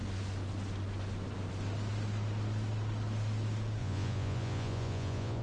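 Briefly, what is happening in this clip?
Outboard motor of a small cabin boat running at speed, a steady low drone over water rushing along the hull and wind buffeting the microphone.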